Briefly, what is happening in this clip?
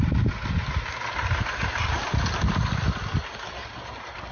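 Live-steam model of an LNER A4 Pacific, 60024 'Kingfisher', running past on its track.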